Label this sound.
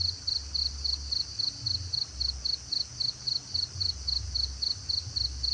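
cricket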